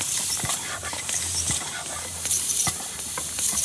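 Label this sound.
bicycle pump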